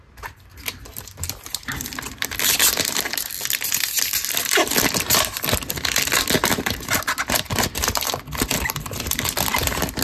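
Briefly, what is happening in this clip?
Foil wrapper of a trading card pack being torn open and crinkled by hand.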